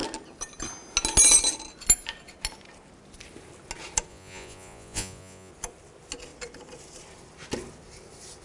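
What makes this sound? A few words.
power tool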